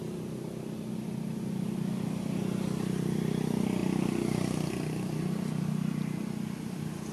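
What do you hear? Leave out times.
A vehicle engine passing by.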